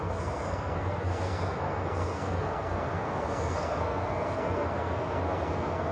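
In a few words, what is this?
subway train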